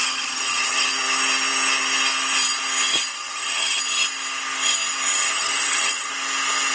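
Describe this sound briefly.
Homemade table saw running steadily, its circular blade cutting a series of notches into a wooden block. The motor's whine holds one pitch that creeps slowly upward, under the rasp of the blade in the wood.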